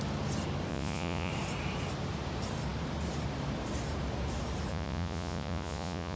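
Wet sand-and-cement mix being worked and textured by hand, short scraping strokes about two a second.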